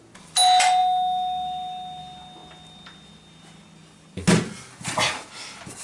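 A single doorbell chime strikes once and rings out, fading away over two to three seconds. Near the end come a few knocks and rustling.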